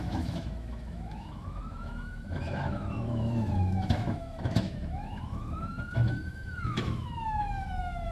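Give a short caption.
A siren wails.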